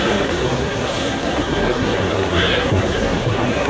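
A steady low rumbling noise of air buffeting a microphone held close.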